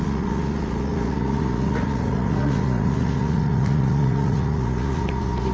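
Steady machine hum, a constant low drone made of several fixed tones, with a few faint clicks near the end.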